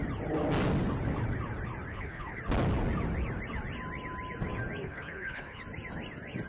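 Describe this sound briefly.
Several car alarms wailing at once with rapidly warbling up-and-down tones, set off amid explosions and air-defence fire.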